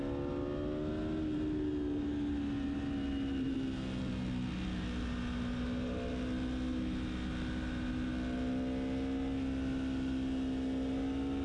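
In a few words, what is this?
motorcycle engine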